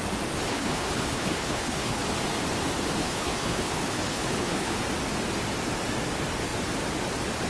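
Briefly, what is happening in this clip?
Steady rushing hiss of falling water from small forest waterfalls and a cascade pouring over boulders.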